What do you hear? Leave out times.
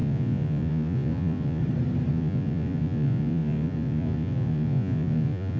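Jet airliner in cruise heard from inside the cabin: a steady, loud drone of engine and airflow noise, a low rumble with a few steady low hums in it.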